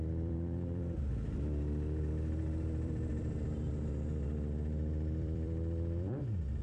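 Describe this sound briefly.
Kawasaki Z900's inline-four engine through an aftermarket Race Fit exhaust, accelerating hard. The exhaust note climbs and drops sharply at each gear change, over and over.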